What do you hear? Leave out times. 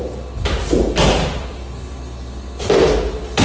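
Football kicked and bouncing off the walls and tiled floor of a bare room: about eight hard, irregularly spaced thuds with a short echo.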